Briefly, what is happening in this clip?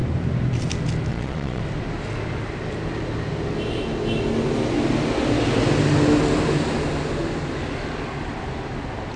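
Motor traffic passing on a nearby street.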